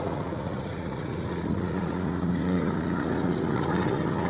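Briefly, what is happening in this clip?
Air Tractor AT-402 and AT-301 crop dusters flying low, their engines and propellers droning steadily.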